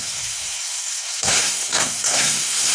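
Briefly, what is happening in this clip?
Diced pork sizzling in a metal wok.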